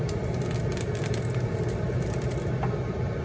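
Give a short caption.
A steady low hum.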